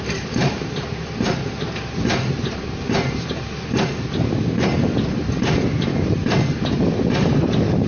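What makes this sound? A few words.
pile driver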